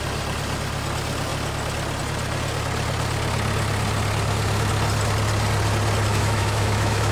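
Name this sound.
engine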